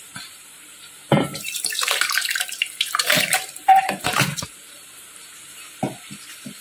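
Chunks of scooped watermelon flesh and juice tipped into a stainless-steel mixer-grinder jar, splashing and plopping for about three seconds, starting about half a second in. A few soft knocks follow near the end.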